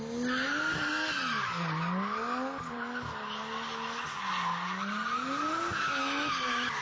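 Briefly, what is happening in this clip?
Toyota JZX100 Chaser's 2.5-litre turbocharged 1JZ-GTE straight-six revving up and down over and over while the rear tyres squeal, as the car drifts in circles.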